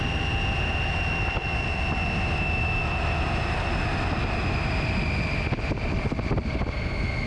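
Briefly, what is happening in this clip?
2017 Triumph Tiger XCx three-cylinder adventure motorcycle riding at steady road speed: continuous engine and wind noise, with a high whine that drifts slowly lower in pitch.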